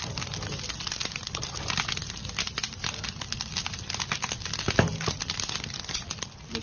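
Charcoal fire crackling and popping rapidly and continuously under shellfish roasting on a wire grill, with voices coming in near the end.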